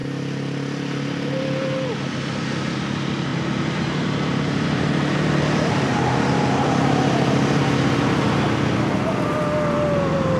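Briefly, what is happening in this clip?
Several quad bike engines running, growing steadily louder as the bikes approach.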